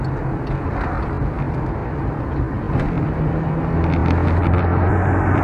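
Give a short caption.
Car engine and road noise heard from inside the cabin while driving.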